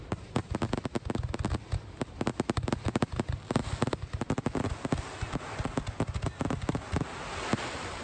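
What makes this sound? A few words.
fireworks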